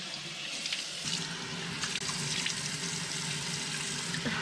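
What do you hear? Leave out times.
Water running from a tap into a sink, with splashing as faces are rinsed of a clay mask.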